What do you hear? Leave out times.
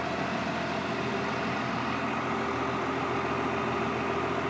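12-valve Cummins inline-six diesel in a 1978 Chevy K60 truck idling steadily.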